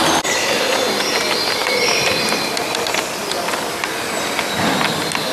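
Birds singing outdoors, short high whistled notes, with a few sharp clicks scattered through.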